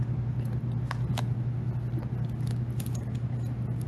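A steady low electrical hum with a handful of sharp, separate clicks, a pair about a second in and a few more around three seconds.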